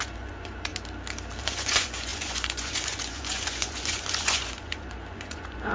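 Small plastic bags of diamond painting drills crinkling and rustling as they are handled and sorted, with scattered light clicks. A short hummed 'mm' with a wavering pitch comes in near the end.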